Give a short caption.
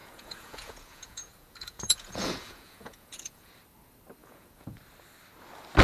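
Scattered clicks, clinks and rustling of someone moving about and handling things inside a Jeep's cabin.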